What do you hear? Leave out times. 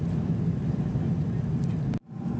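Steady cabin noise of a Boeing 777-300ER airliner in cruise: a deep, even rumble of airflow and GE90 engine noise heard from a window seat.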